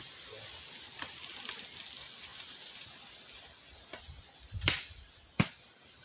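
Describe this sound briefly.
Small open wood fire under a cooking pot: a steady high hiss with a few sharp crackles and knocks.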